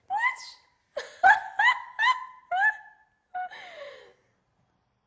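A woman laughing in short, high-pitched bursts, a quick run of about four in a row partway through, then trailing off into silence.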